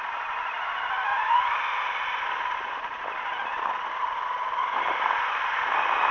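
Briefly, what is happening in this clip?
Honda CRF250L's single-cylinder four-stroke engine running on the move, its pitch climbing a few times as the rider accelerates through the gears.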